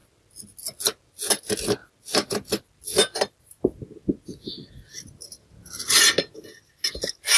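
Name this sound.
mallet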